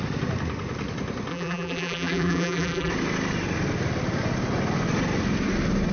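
Motorcycle engine running while riding along a road, a steady low pulsing hum. It swells louder near the end as another motorcycle passes close by.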